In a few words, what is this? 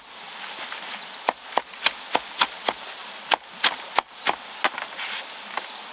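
machete chopping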